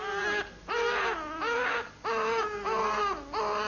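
A high-pitched, baby-like voice wailing in four drawn-out, wavering cries, with short gaps between them.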